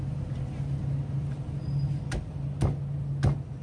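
Meat cleaver chopping roast duck on a thick wooden chopping block: four sharp chops about half a second apart, starting about two seconds in. A steady low hum runs underneath.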